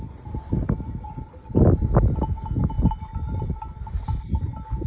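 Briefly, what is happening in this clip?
Flock of sheep grazing, with bells among the flock clinking and clanking irregularly.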